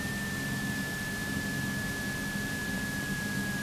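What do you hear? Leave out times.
Piper Warrior III cabin noise at reduced approach power.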